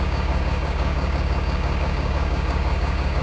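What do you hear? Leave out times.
A large engine running steadily at one constant speed, with a low hum and no change in pitch or load.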